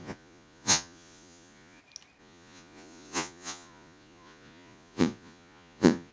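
Scattered sharp taps and knocks of objects being handled on a carpeted floor, ending with four quick knocks about six seconds in as a hand takes hold of a blue ball-shaped money box.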